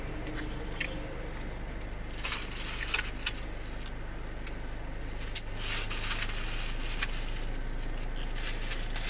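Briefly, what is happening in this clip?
A car's engine runs steadily, heard as a low hum inside the cabin.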